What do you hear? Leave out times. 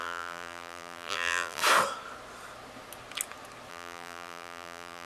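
A person's breath.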